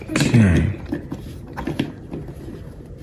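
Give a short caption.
Light scattered plastic clicks and rubbing as the joints and parts of a small plastic transforming robot toy are moved and snapped into place by hand.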